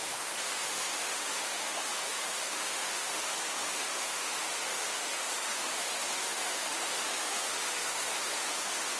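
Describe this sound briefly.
Rain falling steadily, a dense even hiss that holds at one level throughout.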